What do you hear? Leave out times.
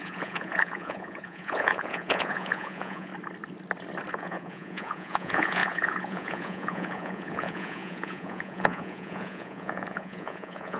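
Sea water splashing and lapping close against a windsurf board, in irregular bursts over a steady low hum.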